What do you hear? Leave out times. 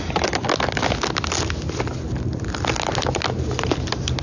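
Phone microphone rubbing and knocking against a cotton hoodie while being carried, giving irregular crackling scrapes and bumps.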